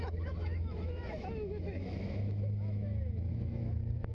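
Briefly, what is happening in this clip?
Speedboat engine droning steadily while the boat runs through rapids, with rushing water and wind on the microphone.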